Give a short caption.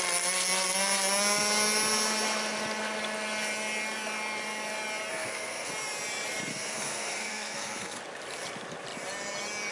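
Radio-controlled floatplane's motor and propeller running with a steady buzz.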